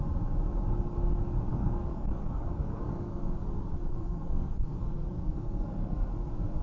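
Steady cabin noise of a moving car picked up by a dashcam inside it: engine and tyre drone with a strong low rumble.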